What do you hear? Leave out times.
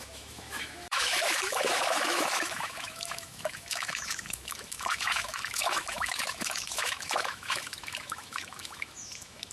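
Water splashing and sloshing as a pig's head is washed by hand in shallow creek water.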